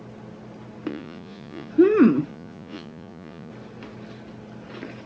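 People chewing shortbread sandwich creme cookies, with faint small crunching clicks. About two seconds in, one of them hums a short 'mm' of appreciation that rises and then falls in pitch.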